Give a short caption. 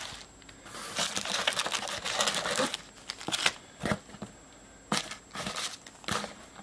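Plastic bags crinkling and a cardboard box rustling as hands rummage through a parcel of small bagged parts.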